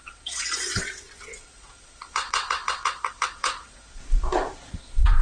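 Herbal tincture trickling briefly from a glass jar through a metal measuring cup and funnel. Then a quick run of about nine light taps, and two heavier thumps near the end, the second the loudest, as the funnel and jars are handled and set down on the tiled counter.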